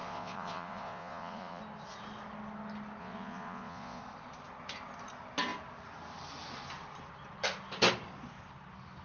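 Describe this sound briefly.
Clanks and clicks of metal parts being handled and fitted while a kettle grill's metal lid is assembled.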